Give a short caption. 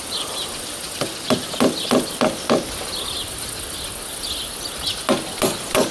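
Hammer driving nails into a wooden log post and beam.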